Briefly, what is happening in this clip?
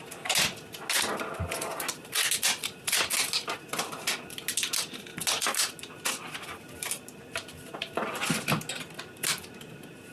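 Clear plastic wrap crackling and tearing as it is peeled off a lithium-ion battery pack to open it, in irregular crinkly bursts with quieter handling between.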